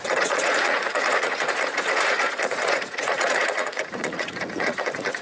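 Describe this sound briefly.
Forklift on the move.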